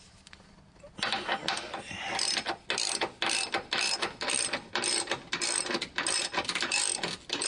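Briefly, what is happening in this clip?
Hand socket ratchet driving a bolt up through a tie-down bracket and jacking rail into a car's chassis. A few separate clicks come first.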